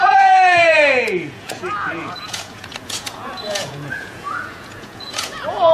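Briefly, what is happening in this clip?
Wordless shouting from voices at a junior Australian rules football match.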